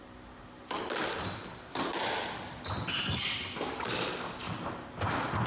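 A squash rally gets going about half a second in: sharp cracks of the racket striking the ball and the ball hitting the walls and wooden floor, echoing in the enclosed court. Short high shoe squeaks sound between the shots.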